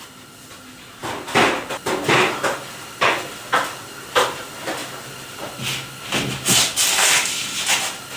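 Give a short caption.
Irregular knocks, clicks and scrapes from hand work on a drywall sheet hung on rope ratchets and on an aluminium stepladder.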